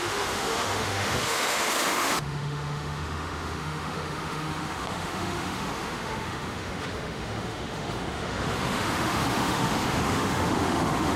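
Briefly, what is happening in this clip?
Street traffic noise with vehicle engines.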